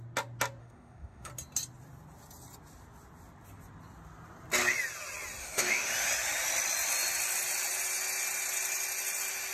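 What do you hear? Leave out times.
Ryobi sliding miter saw.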